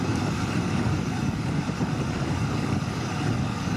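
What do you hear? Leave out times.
Crane truck's heavy diesel engine running steadily.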